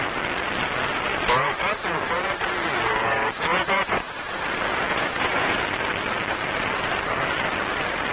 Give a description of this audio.
I was on some artistic residence in Kintai gallery. As always I take some shortwave radio with myself...